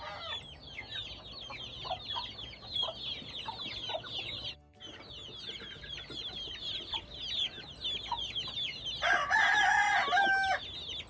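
Chickens calling: a steady chatter of short, high falling chirps, with a rooster crowing once, about a second and a half long, about nine seconds in.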